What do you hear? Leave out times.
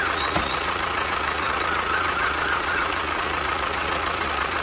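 Tractor engine idling steadily.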